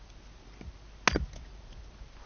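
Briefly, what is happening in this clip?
Small axe splitting firewood on a log chopping block: five sharp chops at uneven intervals, with fainter knocks in between.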